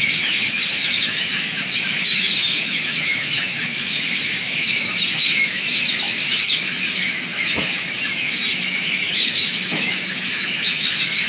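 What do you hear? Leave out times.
Many birds chirping, a dense overlapping chatter of short high calls that never lets up.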